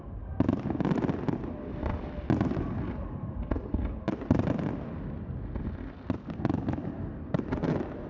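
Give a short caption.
Fireworks display.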